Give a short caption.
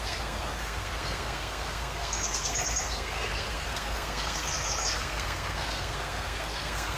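Water rushing steadily along a narrow irrigation channel.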